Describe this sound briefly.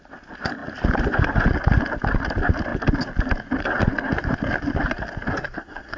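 Rumbling, rubbing handling noise from a camera strapped to a Springer Spaniel puppy as she moves about and runs through snow.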